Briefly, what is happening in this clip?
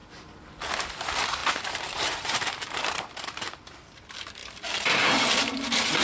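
Aluminium foil crinkling as it is pressed and crimped around a glass baking dish, in three spells.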